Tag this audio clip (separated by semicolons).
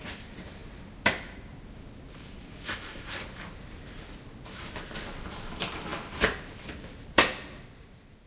disposable; elastic; gloves; ktichen; rubber; stretching